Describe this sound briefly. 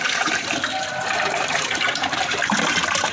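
Water from an outdoor tap pouring into a steel tub already full of water.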